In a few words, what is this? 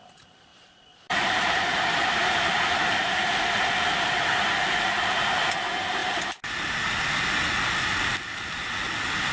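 drill press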